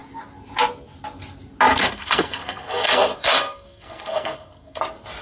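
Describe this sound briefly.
Marvel sheet-steel tool box being opened.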